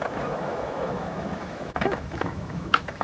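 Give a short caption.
Skateboard wheels rolling on concrete, with sharp clacks of the board striking the ground and ledge.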